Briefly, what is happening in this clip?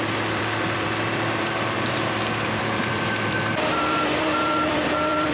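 Diesel engines of heavy earthmoving equipment running steadily, the sound changing abruptly a few times.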